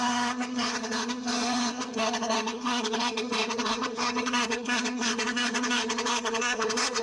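A truck's air horn held in one long steady tone, with the approaching truck's road noise underneath.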